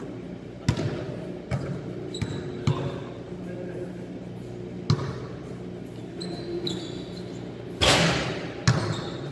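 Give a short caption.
Basketballs bouncing on a hard indoor court floor.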